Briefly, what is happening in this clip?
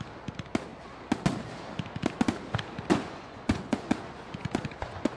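Fireworks display.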